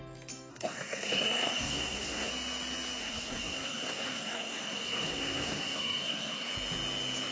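Electric stand mixer switched on about half a second in, its motor whine rising quickly and then running steady as the beaters blend whipped cream with batter.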